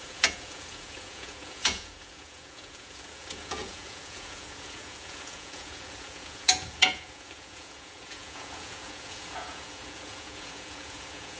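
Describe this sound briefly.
Pan of soup with noodles and squash simmering with a steady hiss, while a wooden spatula knocks sharply against the pan a few times, the last two in quick succession as it is set down.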